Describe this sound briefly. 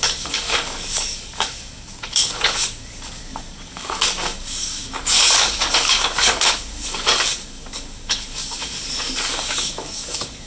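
Paper pages of a sketchbook being turned by hand: soft papery swishes and flaps at irregular intervals, with a few louder page flips.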